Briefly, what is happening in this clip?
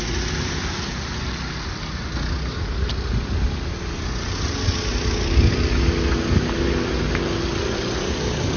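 A motor vehicle's engine running steadily and growing louder as it draws near, over a low road rumble.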